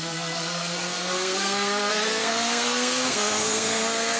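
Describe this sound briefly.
Onboard sound of a BMW M3 DTM race car's V8 engine at full race pace.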